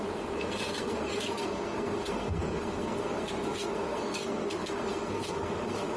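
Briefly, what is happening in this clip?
Potatoes being peeled with a hand vegetable peeler: many short scraping strokes of the blade along the skin at an irregular pace, over a steady low hum.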